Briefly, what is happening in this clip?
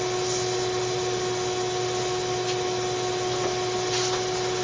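Vacuum cleaner running with a steady whine.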